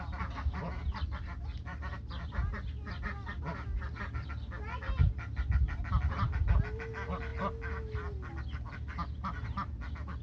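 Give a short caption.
A flock of Indian Runner ducks quacking in rapid, overlapping calls without a break.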